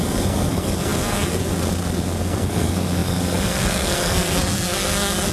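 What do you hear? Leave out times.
Blade 350 QX2 quadcopter's four brushless motors and propellers buzzing steadily in flight, heard up close from the camera on the drone. The pitch wavers a little as the throttle changes.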